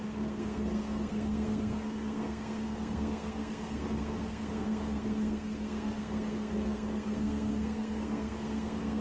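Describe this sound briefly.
Outboard motor of a small fishing boat running steadily at cruising speed, a constant engine drone over the rush of wind and water.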